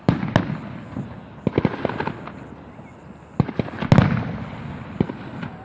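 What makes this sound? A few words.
fireworks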